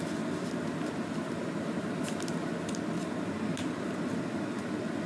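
Origami paper being folded and creased by hand on a tabletop: soft paper rustling with a few faint crinkles, the sharpest about three and a half seconds in, over a steady background hiss.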